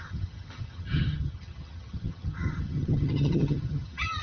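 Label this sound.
crow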